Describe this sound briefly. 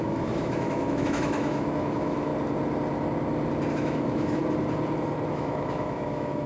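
Setra S415 NF city bus's diesel engine running as the bus drives.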